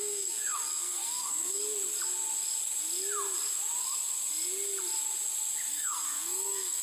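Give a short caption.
Forest ambience: several birds calling with repeated short, downward-sweeping whistles over a steady high insect drone.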